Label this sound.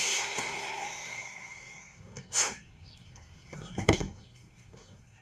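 angle grinder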